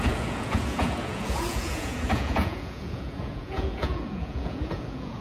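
Tobu 8000-series electric train running on the rails, its wheels clicking sharply over rail joints several times. About two and a half seconds in, the sound changes to a train rolling slowly over pointwork: a couple more wheel clicks and faint shifting tones.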